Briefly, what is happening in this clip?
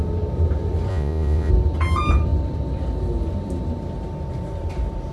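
Inside a tram that is slowing and stopping: a low rumble and a steady whine fall away.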